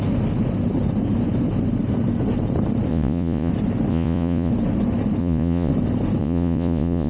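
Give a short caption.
Motorcycle engine running at a steady riding speed, with a low rumble of wind and road noise.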